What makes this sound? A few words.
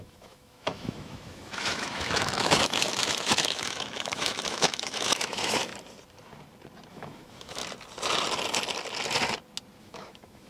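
plastic bag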